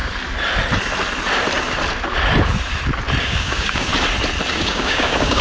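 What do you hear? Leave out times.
Wind buffeting the microphone of a camera on a mountain bike while it is ridden over a rough dirt trail, with scattered knocks and rattles from the bumps.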